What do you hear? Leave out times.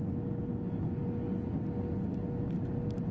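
Steady roar of an Airbus A321-212 in flight, heard inside the cabin at a window seat, with the hum of its CFM56 engines.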